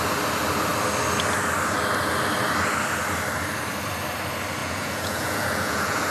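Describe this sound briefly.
Fan noise.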